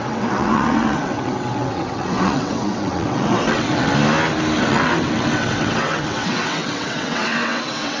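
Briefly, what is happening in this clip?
Peugeot scooter's small engine running and being revved again and again, its pitch rising and falling in waves as it is warmed up after sitting unused through the winter.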